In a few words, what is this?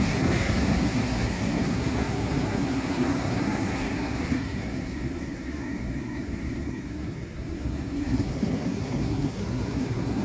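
ocean waves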